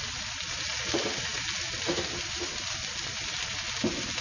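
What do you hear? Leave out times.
Sliced vegetables sizzling in a little canola oil in a nonstick frying pan over high heat, stirred and scraped with a spatula.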